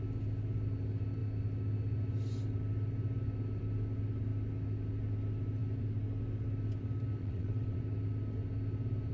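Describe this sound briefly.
Case IH combine running at road speed, heard from inside the cab: a steady low drone that does not change.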